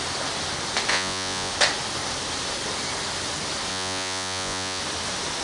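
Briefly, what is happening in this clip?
Steady, even rushing noise.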